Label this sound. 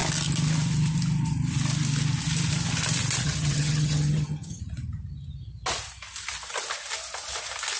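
dry leaves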